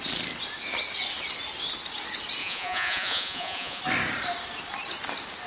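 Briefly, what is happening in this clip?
Rural pasture ambience: many small birds chirping throughout.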